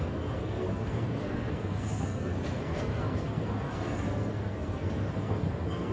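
Steady low rumble under an even hiss of ambient noise, with no distinct events.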